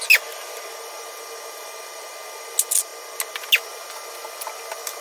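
A few sharp clicks and short squeaks from scissors and fiberglass cloth being handled and the scissors being set down, with fainter taps in between.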